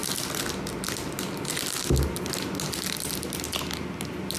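Plastic wrapper of an Uncrustables sandwich crinkling in the hands as a bite is taken and chewed, with scattered small crackles and a dull thump about two seconds in.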